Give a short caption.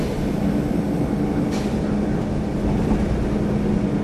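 Volvo B10B single-deck bus engine heard from inside the saloon, running under load as the bus drives along.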